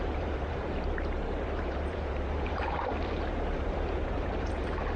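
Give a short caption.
Steady rush of a fast-flowing river, broken by a few short splashes as a hooked trout thrashes at the surface and is drawn into a landing net.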